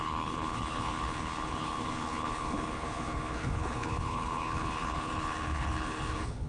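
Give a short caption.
Baseus cordless electric high-pressure car wash gun running steadily: a buzzing hum from its small electric pump motor over the hiss of the spray.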